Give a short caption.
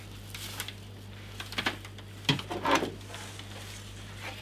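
Scattered rustling and clicking as plastic packaging and a plastic hand-held welding face shield are handled and unpacked.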